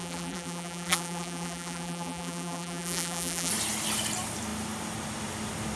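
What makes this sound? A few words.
pouring water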